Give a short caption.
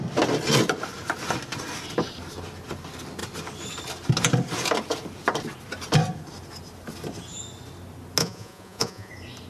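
An EVAP vent hose being handled and pushed over and under a metal bracket beneath a car.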